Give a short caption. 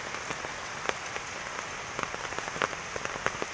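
Steady typhoon rain falling on foliage and bare ground, with many individual drops ticking sharply at irregular moments close by.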